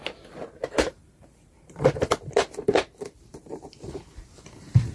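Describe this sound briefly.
Irregular handling noises from a videotape case being moved about at close range: scattered clicks, knocks and short rustles.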